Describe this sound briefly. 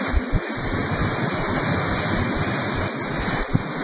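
Storm-surge floodwater rushing and churning through a street: a steady, dense rush of water that begins after a moment's silence.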